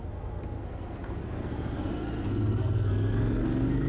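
Royal Enfield Interceptor 650's 648 cc parallel-twin engine pulling away at low speed. From about two and a half seconds in the exhaust note rises in pitch and grows louder as the bike accelerates.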